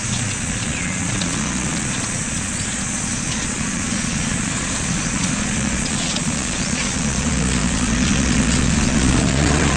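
A motor vehicle's engine running steadily, growing louder over the last few seconds, over a steady high-pitched hiss; a single sharp click just after the start.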